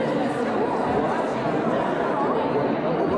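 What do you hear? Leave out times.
Crowd chatter: many people talking at once in overlapping conversations, with no single voice standing out, in a large room.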